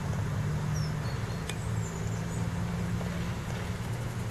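A male common blackbird bathing in a small stone basin, its wings splashing and flicking water, faint over a steady low hum.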